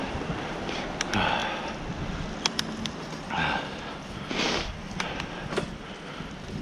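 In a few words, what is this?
wind noise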